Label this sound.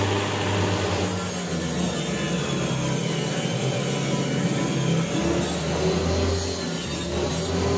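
belt grinder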